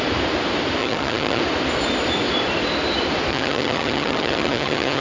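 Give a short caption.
Steady rush of a mountain river's flowing water, an even noise that holds unchanged throughout.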